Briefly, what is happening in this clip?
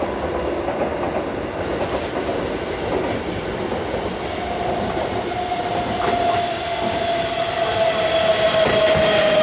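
Keihan 10000 series electric train running slowly over the pointwork as it passes.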